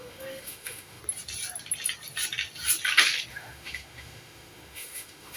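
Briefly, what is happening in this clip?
Giant arum root (maan kochu) being peeled against a boti's fixed curved blade: scattered short scraping and slicing strokes as the blade pares off the fibrous skin.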